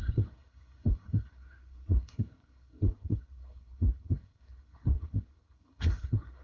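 A heartbeat effect over the band's sound system: deep double thumps, lub-dub, about once a second, seven beats in all.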